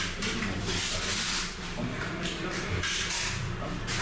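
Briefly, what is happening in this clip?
Plastering trowel spreading the first coat of finish plaster over sand-and-cement render.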